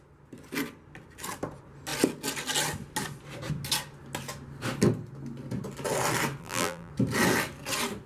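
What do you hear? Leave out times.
Cement-glue mortar being scraped and spread along ceramic bricks by hand: a run of irregular rasping scrapes.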